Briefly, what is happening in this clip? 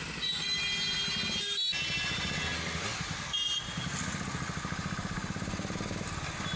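A motorcycle rides through city traffic, its engine running steadily.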